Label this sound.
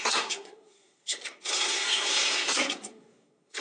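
power drill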